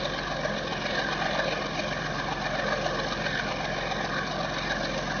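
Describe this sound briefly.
Distant Indian Railways WDG4G diesel-electric freight locomotive accelerating with a tanker train.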